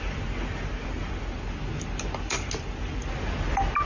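A few light clicks and taps as a phone charger plug and cable are handled, over a steady low hum, with two short high tones near the end.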